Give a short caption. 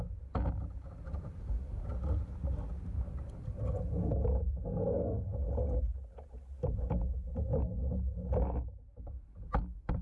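Water against a plastic sit-on-top kayak's hull as it is paddled.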